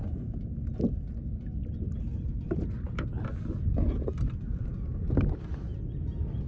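Steady low rumble of wind and water on a small kayak, heard close on the camera's microphone, with a few short knocks and rustles as bait and fishing tackle are handled in the boat. The sharpest knock comes about five seconds in.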